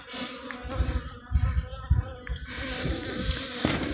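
Honeybees buzzing faintly and steadily at the hive entrance, a colony stirred up by the entrance being cleaned out, with a few soft low bumps.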